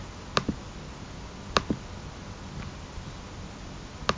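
Computer mouse button clicked three times, spaced one to two and a half seconds apart, each a sharp press followed at once by a softer release click.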